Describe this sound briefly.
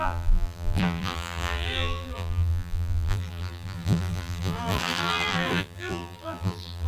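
Footballs being struck on a grass training pitch: short sharp thuds from kicks and passes.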